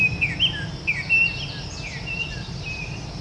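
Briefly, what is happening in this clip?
Forest bird ambience: scattered short chirps and calls of small birds over a steady background hiss.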